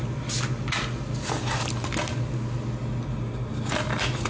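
Hands handling an open plastic Blu-ray case: a few scattered light clicks and rubs of plastic over a steady low hum.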